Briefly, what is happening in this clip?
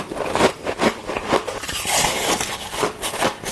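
Close-miked biting and chewing of crunchy frost: a steady run of crisp crunches.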